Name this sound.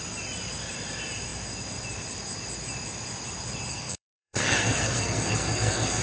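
cricket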